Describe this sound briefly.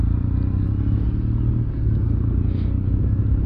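Motorcycle engine running at low road speed while riding slowly along a city street.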